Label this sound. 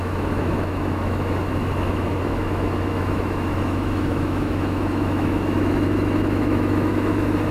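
motorcycle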